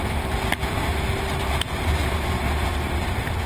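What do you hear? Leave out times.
Snowmobile running along at speed, its engine note wavering up and down a little over a steady low rumble and rushing noise, with a few small knocks from bumps in the trail.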